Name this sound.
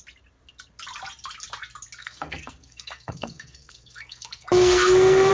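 shop vacuum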